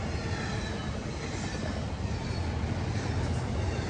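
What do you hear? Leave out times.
Double-stack intermodal freight cars rolling past at close range: a steady rumble of steel wheels on rail, with recurring clicks and light squeals from the wheels.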